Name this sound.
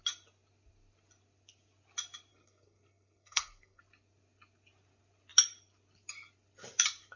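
spoon and bowl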